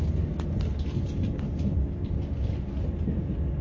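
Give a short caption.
Running noise of a moving passenger train heard from inside the carriage: a steady low rumble.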